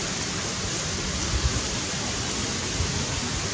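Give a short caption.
Steady rushing hiss of outdoor ambience, with a low rumble underneath.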